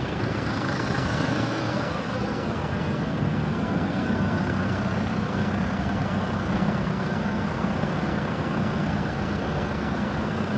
Prinzenallee, Soldiner Kiez, Wedding, Berlin - Prinzenallee - Traffic jam
Prinzenallee - Stau auf der Prinzenallee.
Prinzenallee - Traffic jam.
[I used a Hi-MD-recorder Sony MZ-NH900 with external microphone Beyerdynamic MCE 82]